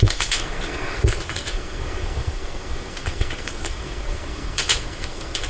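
Typing on a computer keyboard: an irregular run of key clicks, with two duller, heavier key thumps about half a second and a second in.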